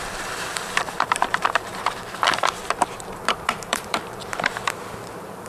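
Small campfire of thin sticks crackling, with irregular sharp pops that come thickest and loudest around the middle.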